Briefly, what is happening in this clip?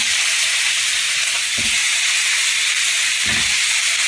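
Pork ribs sizzling in hot oil in a frying pan.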